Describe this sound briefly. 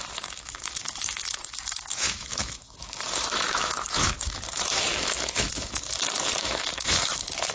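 Hands squishing and poking slime, making a run of sticky clicks and pops.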